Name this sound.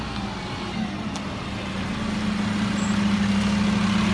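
garbage truck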